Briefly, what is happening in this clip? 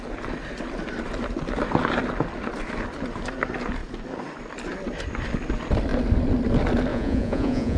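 Mountain bike ridden fast over a rough trail, with tyre rumble and the bike rattling in scattered clicks and knocks.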